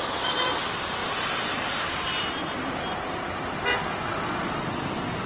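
Steady hum of distant street traffic, with faint short car-horn toots about half a second and one and a half seconds in, and a brief sharp sound about three and a half seconds in.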